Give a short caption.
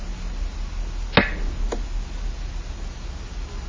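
Xiangqi replay program's move sound.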